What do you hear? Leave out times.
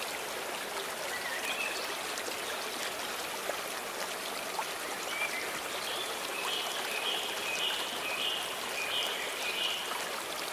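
Steady rush of a flowing stream.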